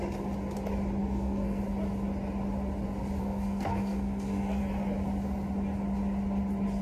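Steady low hum of a passenger train's onboard machinery: one constant pitched drone over a dense rumble. A single sharp knock comes about four seconds in.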